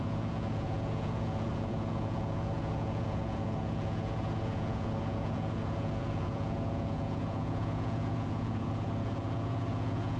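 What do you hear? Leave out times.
An engine running steadily at a constant speed: a loud low hum with many even overtones.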